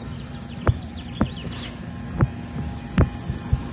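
Five sharp thumps at uneven gaps of about half a second to a second, over a faint steady hum. A few short high bird chirps come in the first second or so.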